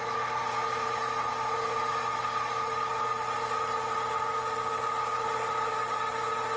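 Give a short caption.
Horizontal metal-cutting bandsaw running steadily, its blade slowly cutting through two clamped metal pieces under a very slow, hand-held feed. A steady, even hum with several held pitches.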